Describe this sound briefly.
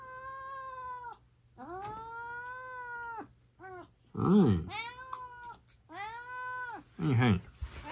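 A domestic cat meowing over and over.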